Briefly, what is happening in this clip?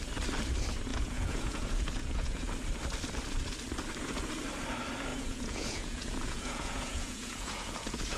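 A mountain bike riding down a leaf-covered dirt trail: tyres rolling over leaves and dirt, with frequent short rattles and knocks from the bike over bumps, over a steady low rumble of wind on the microphone.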